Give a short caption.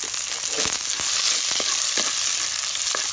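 Sliced onions and green chillies sizzling in hot oil in a clay pot, with the clicks and scrapes of a spoon stirring them.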